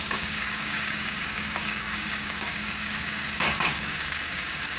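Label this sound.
frying food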